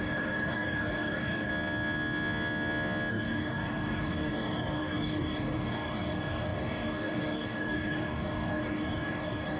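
Airbus A320-232's IAE V2500 turbofan engines at climb power after take-off, heard inside the passenger cabin: a steady rumble with several steady droning tones over it.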